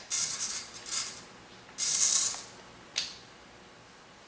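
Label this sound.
servo motor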